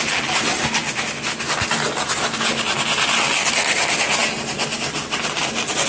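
Shaving brush whisking shaving cream into a lather on a stubbled face: a faint, rapid scratchy swishing of bristles against skin.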